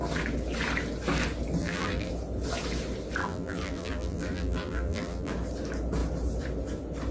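Gloved hand squeezing and tossing raw pork neck and vegetables in a thick gochujang marinade: faint, soft wet squelches repeating irregularly, more often in the first few seconds.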